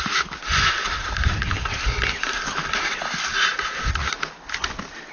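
Footsteps crunching through thin snow on a dirt field track, an irregular run of soft thuds with a crisp crunch on each step.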